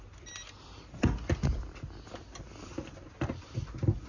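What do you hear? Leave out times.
Scattered clicks and knocks of hands and a tool working in a car footwell.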